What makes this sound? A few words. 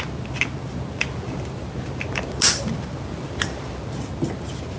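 handling noise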